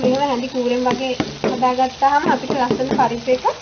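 Dhal curry being stirred in a steel pot: a spoon clicks and scrapes against the pot several times a second. Over it, a voice sings, holding long, wavering notes.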